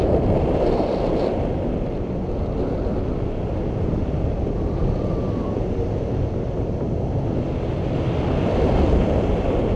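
Wind rushing and buffeting over the microphone of a camera carried on a paraglider in flight: a loud, steady, rough rumble.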